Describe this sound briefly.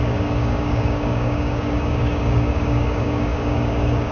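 Bryant heat pump outdoor unit running steadily during a defrost cycle: a continuous low mechanical hum with one steady tone and no change in pitch or level.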